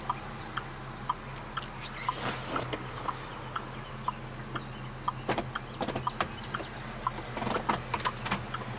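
Hazard flasher ticking evenly about twice a second in the cab of a 2005 GMC Canyon, over the steady low hum of its idling Vortec 3500 inline-five. A few sharper clicks break in now and then.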